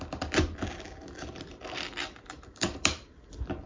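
Full-aperture ring-pull lid of a canned strawberry shortcake being pulled and torn off: a run of sharp metallic clicks and scraping as the lid gives way, the loudest click about three seconds in.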